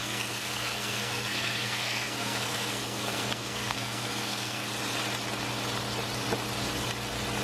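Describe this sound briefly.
Marinated pork pieces sizzling steadily in hot oil in a nonstick pan with garlic and onion, stirred now and then with a spatula. A faint steady hum sits under the sizzle.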